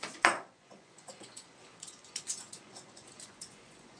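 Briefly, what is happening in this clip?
Metal handcuffs and keys clinking and jangling as the handcuffs are unlocked and taken off.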